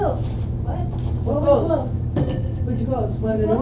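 Indistinct conversation of people talking off-microphone in a room, over a steady low hum, with one sharp click or knock a little past halfway.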